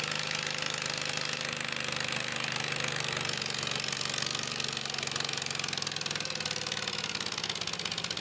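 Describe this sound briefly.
Garden pulling tractor's engine running hard under load as it drags a weight-transfer sled down a dirt pull track.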